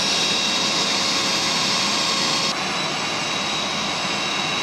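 Handheld belt sander clamped upside down in a wooden jig, running with a steady whine while a small wooden saw-handle blank is shaped against the belt. It drops a little in level about two and a half seconds in and cuts off shortly before the end.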